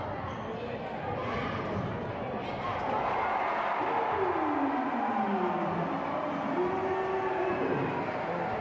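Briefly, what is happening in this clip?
A basketball being dribbled on a hardwood gym floor during play, under the steady chatter and calls of a crowd, echoing in a large gymnasium.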